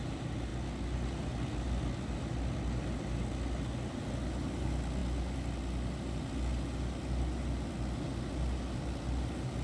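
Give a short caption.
Avro Lancaster bomber's four Rolls-Royce Merlin V12 engines running together on the ground, propellers turning, a steady, unchanging deep sound.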